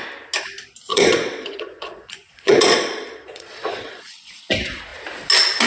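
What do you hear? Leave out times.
Wrench and bolts clinking on a metal bracket: irregular metallic clicks and knocks, a few sharper strikes with a short ring.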